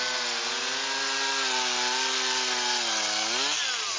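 A gas ice auger's two-stroke engine runs at steady high revs while drilling a hole in the ice. Near the end it revs up sharply, then drops back toward idle.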